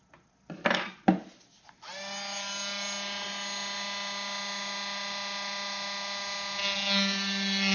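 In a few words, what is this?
rotary tool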